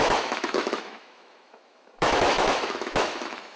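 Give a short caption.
Chinasky BM-5010 105-shot, 500-gram consumer fireworks cake firing.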